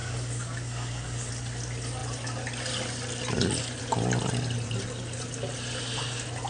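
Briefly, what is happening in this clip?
Reef aquarium running: a steady low pump hum with water trickling through the system.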